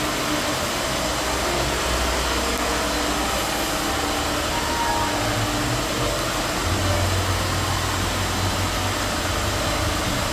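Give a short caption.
Steady mechanical rushing noise with a low hum underneath, even throughout.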